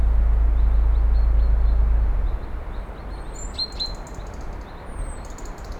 Hohenkammer, 德國 Germany - In the woods
In the woods, Birdsong